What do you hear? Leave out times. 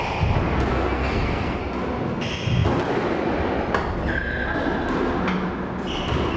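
Squash rally on a glass-walled court: the ball's sharp knocks off rackets and walls, with shoes squeaking briefly on the wooden floor.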